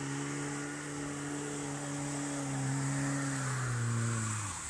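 Lada Niva 4x4's four-cylinder engine held at steady revs as it drives through mud, its note sagging and then dropping away as it eases off about four and a half seconds in.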